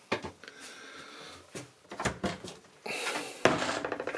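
A wooden interior door is opened: a few clicks and knocks, then a louder rattling stretch near the end.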